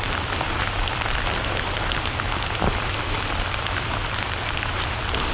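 Steady moderate-to-heavy rain with scattered sharp drop ticks close to the microphone.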